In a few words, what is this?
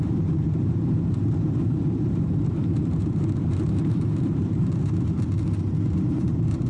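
jet airliner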